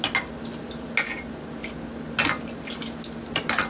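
Fry bake dough frying in a pot of hot oil, with scattered sharp pops and splashes as hot oil is spooned over its top.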